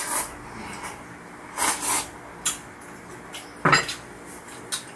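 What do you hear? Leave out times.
Close-up eating sounds: soup and noodles slurped from bowls and spoons and chopsticks clicking against bowls, in short scattered bursts.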